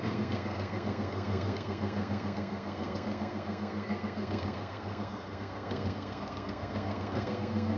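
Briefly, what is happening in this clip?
Tram running at speed, heard from inside the car.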